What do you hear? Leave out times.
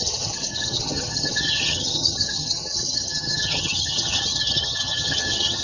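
Small creek trickling and splashing over a low step of rocks into a shallow pool, steady throughout. The sound has a warbling interference running through it.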